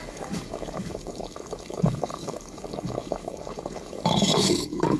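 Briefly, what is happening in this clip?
Potato and aubergine curry simmering and bubbling in a clay handi, stirred with a wooden ladle, with a few sharper knocks of the ladle and clay lid.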